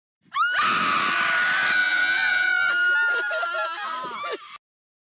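A loud, high-pitched human scream held on one note for about three seconds, then wavering and breaking up before it cuts off.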